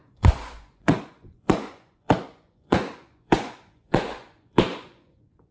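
Wooden glove mallet pounding the pocket of a water-soaked leather Rawlings Pro Preferred baseball glove to shape it: eight steady blows about 0.6 s apart, stopping about a second before the end.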